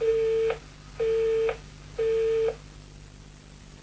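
Telephone busy tone after the caller hangs up: three identical beeps on one steady low tone, each about half a second long and a second apart, marking the end of the call.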